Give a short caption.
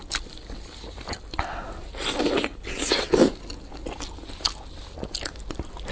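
A person biting into and chewing a fried dumpling, with irregular crunching bites and chewing noises throughout.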